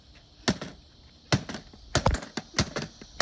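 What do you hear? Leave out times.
Hammer blows striking a locked black case with metal trim, trying to break it open.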